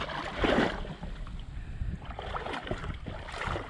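Water sloshing and splashing in shallow reef water, with wind buffeting the microphone; the loudest surge comes about half a second in.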